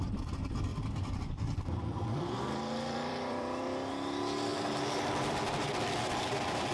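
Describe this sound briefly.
Turbocharged 5.3-litre LC9 V8 of a drag-racing AMX Javelin. It starts with a loud, uneven low rumble.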